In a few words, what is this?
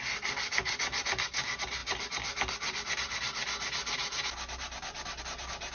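sanding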